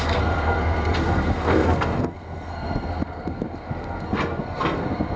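Railcars moving on the track: a heavy, steady low rumble that drops away suddenly about two seconds in, with a few light clanks over it.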